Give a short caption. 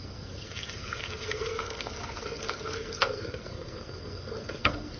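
Milky liquid poured from a metal bowl through a wire-mesh strainer into a blender jug.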